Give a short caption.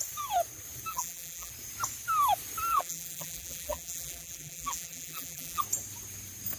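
Basset hound puppy whimpering in a long string of short, high whines, many of them sliding down in pitch.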